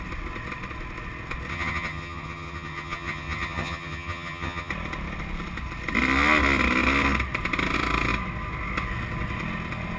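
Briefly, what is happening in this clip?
Dirt bike engine heard close up from on the bike while riding a wooded trail, revving up and down again and again with the throttle.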